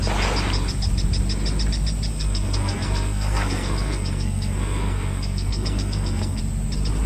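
Rapid high chirps from a small calling animal, about six a second, in runs of a couple of seconds with short pauses between them.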